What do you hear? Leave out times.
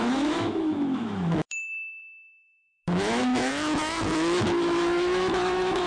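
Nissan 370Z drift car's engine revving up and down hard while drifting.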